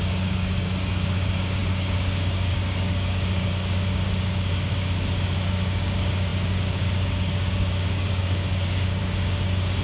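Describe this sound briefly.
Steady engine and airflow drone heard from inside a small aircraft's cabin in level flight: a loud, constant low hum with a fainter overtone above it and a rushing hiss over the top.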